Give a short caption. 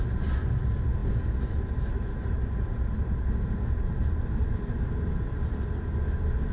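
SJ passenger train rolling along the track, heard from inside the carriage.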